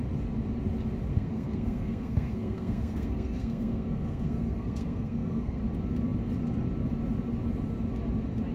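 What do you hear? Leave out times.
Steady low rumble with a constant hum inside an airliner cabin while the plane taxis on the ground.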